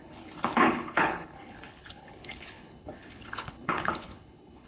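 Hands squelching raw chicken pieces through a thick yogurt marinade in a glass bowl: a few short wet squishes and slaps, the loudest about a second in, more around three to four seconds in.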